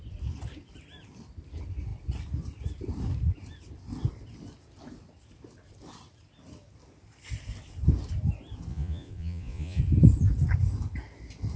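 A cow being milked by hand into a plastic bucket: short, repeated squirts of milk into the foam, along with low puffing sounds from the cattle that are loudest near the end.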